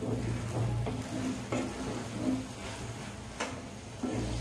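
Wooden spatula stirring and scraping spiced minced beef around a nonstick pan as it sizzles gently, with a few sharp knocks of the spatula on the pan. The mince is in its last minutes of dry-frying.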